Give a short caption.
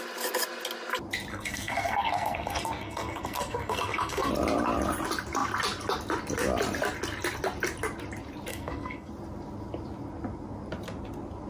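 Clicks and crackles as the milk carton's cap is opened.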